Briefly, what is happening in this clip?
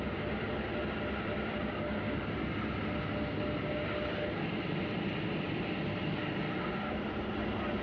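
HBU 20 diesel-electric locomotive's engine idling with a steady drone and hum while the train stands waiting, heard first inside the cab.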